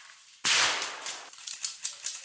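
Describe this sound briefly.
Small-arms gunfire in a training firefight.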